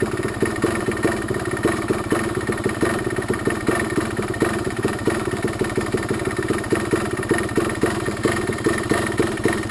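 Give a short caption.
Dirt bike engine idling steadily, with no revving.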